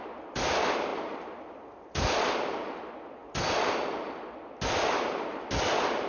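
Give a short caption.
Glock 17 9mm pistol firing from a 33-round magazine.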